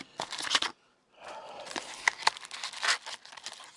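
A cardboard trading-card hobby box being opened and handled: cardboard and paper rustling and scraping in quick irregular clicks, with a brief pause about a second in.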